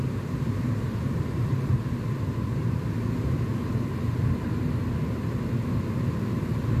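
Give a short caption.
Steady road noise of a car driving through a road tunnel, heard from inside the cabin: a constant low drone of tyres and engine.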